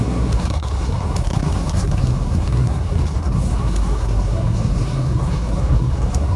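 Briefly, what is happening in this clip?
Street traffic: cars passing close by with a steady low engine and road rumble.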